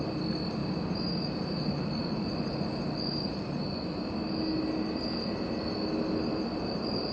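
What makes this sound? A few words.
crickets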